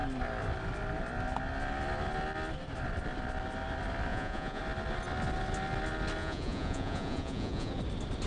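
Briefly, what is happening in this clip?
Motorcycle engine under way, its pitch rising and falling as it accelerates and eases off through the gears, with a steady rush of wind and road noise.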